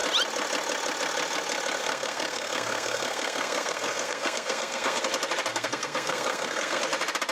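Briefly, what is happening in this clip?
BMW X5 E70 30d's M57 3.0-litre straight-six diesel running with a rapid, steady metallic knock, the throttle lightly pressed. The knock is the pounding of a connecting rod against the crankshaft through worn crank bearings, as the mechanic judges it.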